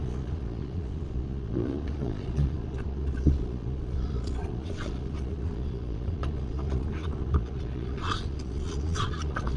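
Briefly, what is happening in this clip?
Paper pages of a paperback book being leafed through and rustling, with scattered light taps and clicks from handling, over a steady low room hum.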